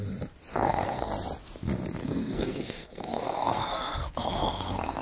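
A person making pretend snoring sounds: four breathy snores of about a second each, one after another.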